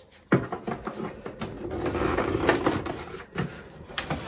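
Handling noise: irregular knocks, rubs and clicks against the TV's painted cabinet, starting suddenly about half a second in.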